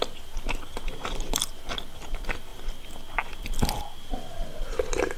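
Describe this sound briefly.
Close-up wet chewing and biting of chewy Korean rice cakes (tteokbokki) in sauce, with sticky mouth smacks and clicks.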